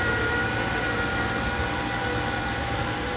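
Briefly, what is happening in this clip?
Medium farm tractor's diesel engine running steadily while working a muddy rice field.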